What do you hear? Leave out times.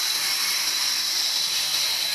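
Band saw blade running through a thick wooden slab: a steady, faint hiss with a high whine, and a few light ticks.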